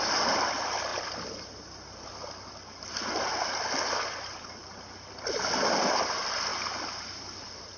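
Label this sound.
waves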